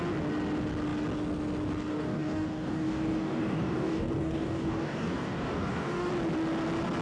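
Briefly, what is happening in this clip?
BMW S1000RR race bike's inline-four engine heard onboard at racing speed.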